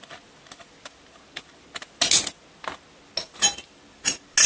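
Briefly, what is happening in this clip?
Steel and carbide oscillating multi-tool blades clinking and clattering against each other and the table as they are picked up and handled.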